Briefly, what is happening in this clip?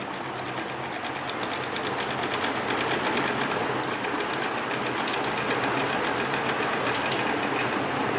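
Stepper motors of a homemade tabletop CNC pen plotter running continuously, a fast buzzing chatter as they drive the pencil carriage through a drawing.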